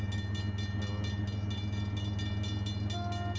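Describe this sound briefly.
Railroad grade-crossing warning bell ringing steadily with an even, rapid strike, over a steady low engine hum.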